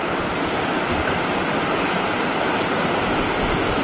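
Flowing river water rushing steadily: an even wash of water noise that holds at one level throughout.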